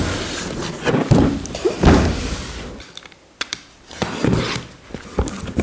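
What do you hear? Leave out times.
Cardboard box being opened and unpacked by gloved hands: irregular rustling and scraping of cardboard, with repeated knocks and thuds as the boxed welder and its parts are handled and set down on the workbench.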